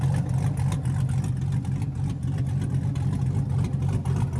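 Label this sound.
car engine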